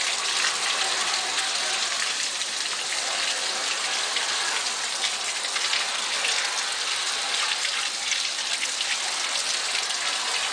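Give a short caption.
1948 Cameron Jet-Agitated countertop dishwasher running its wash: water from the sprayer in the lid hisses and splashes steadily over the dishes as the jets spin the basket.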